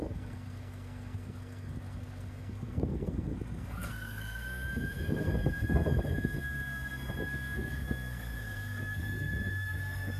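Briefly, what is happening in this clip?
Car-hauler trailer's hydraulic lift deck lowering a car.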